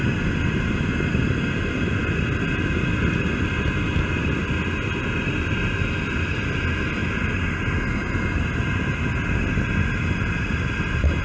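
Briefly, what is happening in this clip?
Model train running on its track, heard from a camera riding on it: the steady whir of its small electric motor and gearing over a low rumble of wheels on rail.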